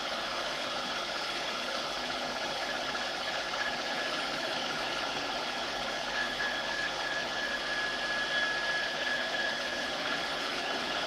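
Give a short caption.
Electric belt grinder running steadily while a kitchen knife blade is ground against its abrasive belt.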